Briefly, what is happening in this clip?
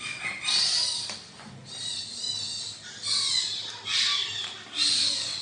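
Newborn baby crying.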